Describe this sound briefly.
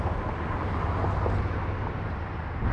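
A car engine running close by.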